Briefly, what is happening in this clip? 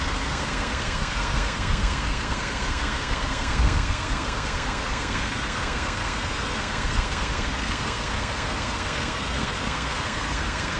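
Steady rush of flowing canal water.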